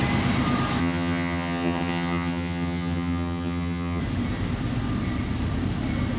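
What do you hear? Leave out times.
Diesel freight locomotives approaching and passing: a low, steady engine drone with rumbling rail noise that grows steadily louder as the train draws near.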